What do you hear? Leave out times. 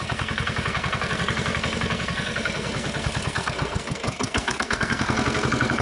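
A patpat, a two-wheel tractor with a single-cylinder diesel engine built into a small canopied hauler, chugging as it drives over a rough dirt track. The engine's speed and load rise and fall, with a few knocks and rattles from the body.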